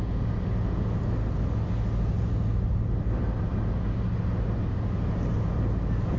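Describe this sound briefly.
A boat's engine running at a steady, unchanging low drone, with wind buffeting the microphone and water rushing past.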